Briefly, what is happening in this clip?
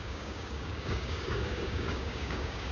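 Freight train rolling past close by: a steady low rumble with scattered clicks of wheels over the rail.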